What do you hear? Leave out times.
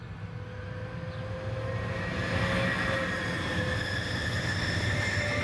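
SBB RABe 523 Stadler FLIRT electric multiple unit approaching and passing at speed.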